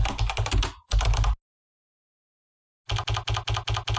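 Computer keyboard typing: quick runs of key clicks, about ten a second. The typing stops dead for about a second and a half in the middle, then starts again near the end.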